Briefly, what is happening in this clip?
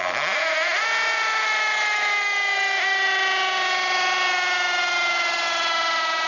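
Cordless drill spinning a hay core probe into a round hay bale: a steady motor whine that slowly drops in pitch under the load.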